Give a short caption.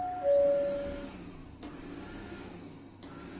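Honiture Q5 robot vacuum cleaner starting spot cleaning.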